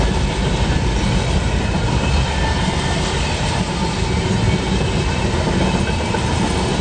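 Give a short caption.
Freight cars of a mixed manifest train, covered hoppers and boxcars, rolling past at speed: a steady, loud rumble and rattle of steel wheels on the rails.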